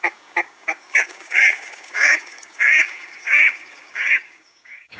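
Mallard ducks quacking: a run of about a dozen quacks, short and quick at first, then longer and louder around the middle, fading near the end.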